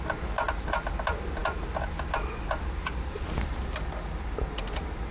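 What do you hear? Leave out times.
Hand screwdriver driving small screws into a head unit's plastic mounting plate.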